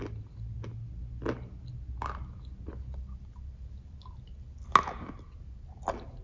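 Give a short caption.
Close-miked chewing of a hard, green-glazed edible clay tile.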